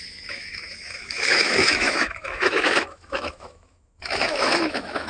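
Plastic bag crinkling and rustling in uneven bursts as it is handled. It is loudest about one and a half seconds in and again in the last second and a half.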